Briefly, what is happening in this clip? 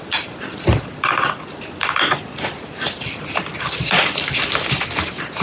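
A large laptop slid and turned on a wooden tabletop.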